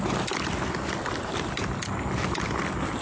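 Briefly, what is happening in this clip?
Dualtron Ultra electric scooter riding over a rough dirt trail: a steady low rumble of wind and tyres on the microphone.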